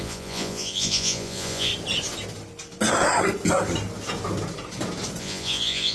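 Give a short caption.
A flock of budgerigars chirping.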